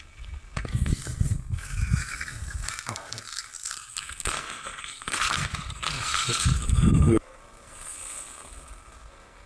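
Tall grass rustling and crackling against a handheld phone and clothing as someone pushes through it, with rumbling handling knocks on the phone and one sharp click about halfway. It stops abruptly about three quarters of the way through, leaving a faint steady hiss.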